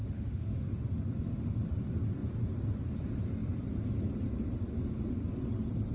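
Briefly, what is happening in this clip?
Automatic car wash machinery heard from inside the car, muffled by the cabin.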